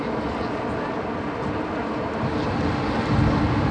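Outdoor street ambience: a steady rumble of vehicle traffic that grows a little louder toward the end.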